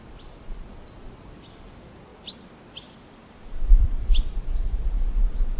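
A bird chirping: about six short, high chirps spread out with pauses between them. A low rumble sets in about three and a half seconds in and is louder than the chirps.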